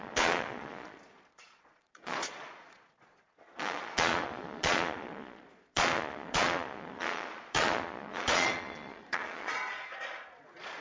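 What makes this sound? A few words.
gunshot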